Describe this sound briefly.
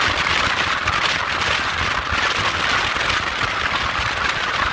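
Motorcycle running steadily on the move: a low engine rumble under a constant rushing noise, with no revving or gear changes.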